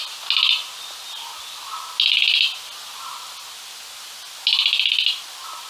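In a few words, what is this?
flycatcher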